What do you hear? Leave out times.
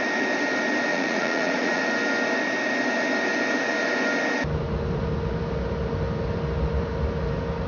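Wood lathe spinning a segmented end-grain pen blank while a turning tool cuts it: a steady hiss with a thin high whine.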